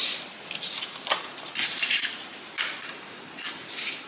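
A short rustle of a plastic sticker sheet, then a few light clicks and scrapes of a small craft pick-up tool against the sheet as it pries adhesive enamel dots loose.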